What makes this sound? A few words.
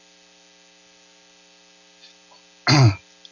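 throat clearing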